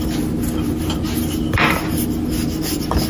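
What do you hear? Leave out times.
Wooden rolling pin rolling out a piece of dough on a floured bamboo cutting board: a soft rubbing, with a few sharp knocks of the pin on the board.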